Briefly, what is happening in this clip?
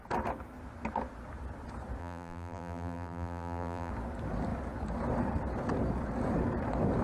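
Single-speed bicycle jolting and rattling on a rough unpaved road.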